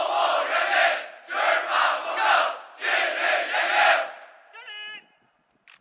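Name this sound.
crowd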